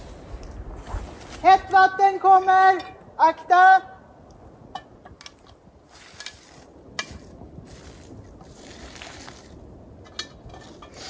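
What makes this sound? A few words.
shout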